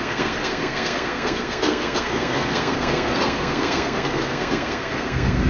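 Heavy rain falling steadily, with irregular sharp taps of drops striking the window. A louder low rumble comes in near the end.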